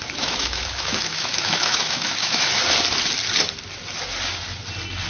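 Packaging crinkling and rustling as a boxed T-shirt is unwrapped by hand, busy with small crackles, dying down about three and a half seconds in.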